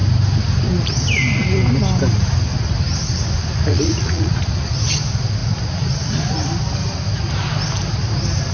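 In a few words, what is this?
insects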